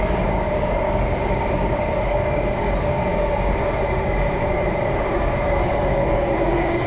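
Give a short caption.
Singapore MRT electric train running along the track.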